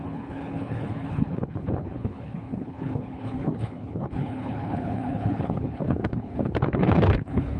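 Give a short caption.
Auto-rickshaw engine running under way, with road and wind noise rushing in at the open side.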